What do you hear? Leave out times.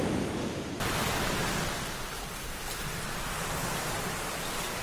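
Ocean surf.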